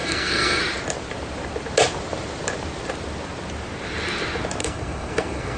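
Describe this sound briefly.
Lock pick working the pins inside a Master Lock 570 padlock's keyway under tension from a tension wrench: scattered sharp clicks with several short scraping rasps.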